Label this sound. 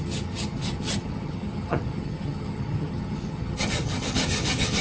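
sanding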